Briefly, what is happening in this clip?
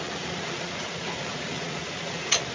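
Hammer striking a chisel against oyster shells on a concrete culvert wall, knocking the oysters loose.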